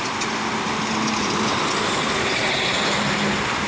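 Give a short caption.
Steady rush of a fast mountain river running over stones.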